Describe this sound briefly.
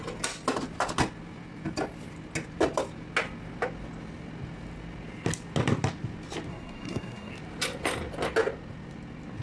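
Screwdriver, screws and the plastic switch-box cover of a stage lamp being worked by hand: scattered clicks, taps and rattles as the cover comes off and the wires are handled.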